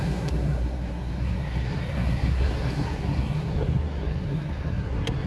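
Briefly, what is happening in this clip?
Car driving along a road, heard from inside the cabin: a steady low rumble of engine and tyres that swells and eases with speed.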